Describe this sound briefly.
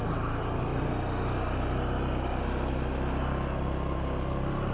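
2008 Yamaha Grizzly 450 ATV's single-cylinder four-stroke engine running steadily under load in low range, crawling over rocks, its note shifting slightly with the throttle.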